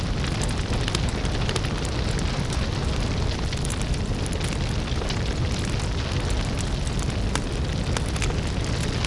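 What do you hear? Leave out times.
Open flames burning steadily: a dense, constant rush of fire, heavy in the low end, with many small crackles and pops.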